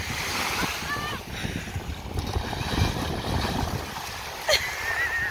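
Shallow sea water and small waves lapping and sloshing, with wind on the microphone. Faint voices are in the background, and a high wavering voice cries out near the end.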